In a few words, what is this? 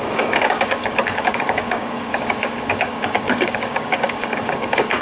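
computer keyboard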